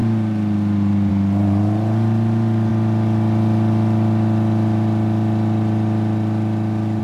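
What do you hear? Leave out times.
Fire engine auxiliary pump running.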